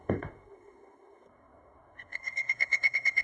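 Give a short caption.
A single sharp knock on wood, a recreation of the Ivory-billed Woodpecker's double knock.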